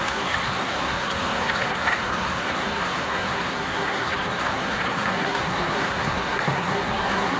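Steady rain, with scattered single drops ticking against window glass.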